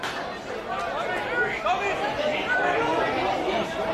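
Spectators chattering at a football ground, several voices overlapping with no clear words.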